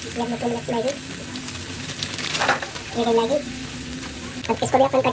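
Onion and tomato masala sizzling as it fries in a steel pan, stirred now and then, with a brief knock about halfway through. A voice is heard now and then in the background.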